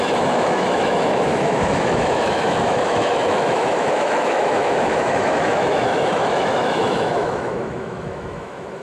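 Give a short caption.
ED9MK electric multiple unit passing by on the rails.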